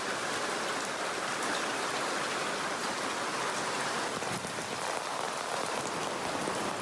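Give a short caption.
Heavy monsoon rain pouring steadily on trees, paths and roofs: a dense, even hiss that shifts a little in tone a few times.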